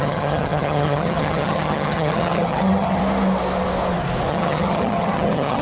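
Yamaha MR-1 1.1-litre four-cylinder four-stroke jet-ski engine driving a MotoJet 115 mini jet boat, running hard with its pitch rising and falling as the throttle is worked. Water rushes and sprays around the hull.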